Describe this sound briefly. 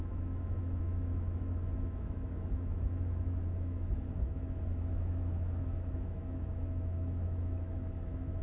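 Steady interior running noise of a diesel multiple unit under way: a deep, even rumble with a faint steady whine over it.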